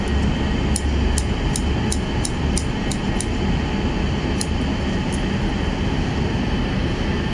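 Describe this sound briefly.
Hair-cutting scissors snipping through short hair in quick runs of small, crisp clicks, in two main bursts, over a steady background hum.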